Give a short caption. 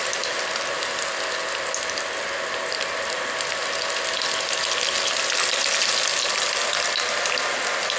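Eggs and tomato rings frying in oil in a stainless steel wok: a steady sizzle full of rapid, fine crackling pops, over a faint steady hum.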